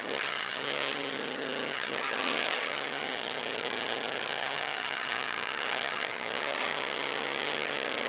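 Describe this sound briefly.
Motorcycle engine under way.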